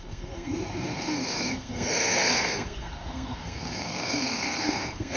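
A person breathing heavily and wheezily close to the microphone: two audible in-and-out breaths, the second of each pair the louder, with a thin whistle on some breaths.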